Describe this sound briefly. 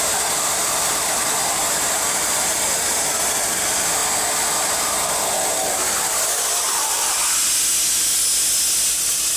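Seaplane's turboprop engine running steadily while the aircraft taxis on the water, a loud even whine and hiss.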